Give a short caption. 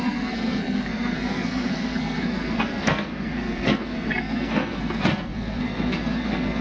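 Excavator's diesel engine running steadily close by.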